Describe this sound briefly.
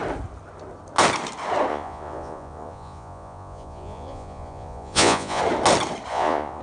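Shotguns firing at clay targets: about a dozen shots at uneven intervals, some in quick pairs, each trailing off in an echo.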